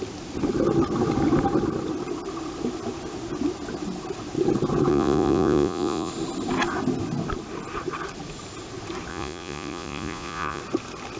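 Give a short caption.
Scuba diver's regulator breathing underwater.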